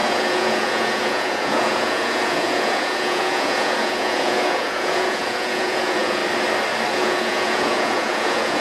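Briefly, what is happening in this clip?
Rosa RTSC 1000 surface grinder running: a steady mechanical whirr from its motors and wheel spindle, with a steady humming tone underneath.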